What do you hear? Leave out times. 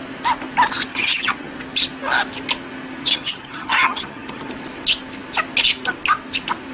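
Budgerigar chattering in a quick string of short, high chirps.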